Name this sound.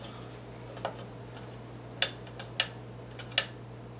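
RC car parts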